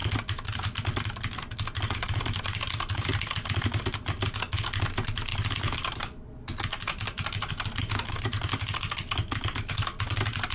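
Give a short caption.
Fast, continuous typing on a Krux Neo Pro 60% mechanical keyboard with Gateron Blue clicky switches: a dense run of sharp key clicks with a couple of brief pauses.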